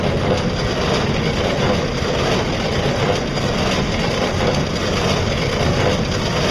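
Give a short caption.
The drive of a solar-and-pedal-powered boat running steadily under way: an even mechanical running noise with a faint, steady high whine.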